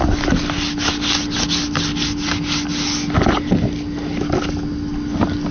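Hands rubbing and handling a leather knife sheath: quick scratchy rubbing strokes with a few soft knocks, over a steady low hum.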